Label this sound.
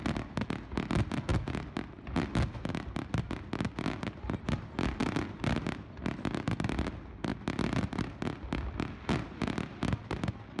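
fireworks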